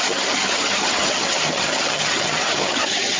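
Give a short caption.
Shallow spring stream running over travertine rock, a steady rush of water.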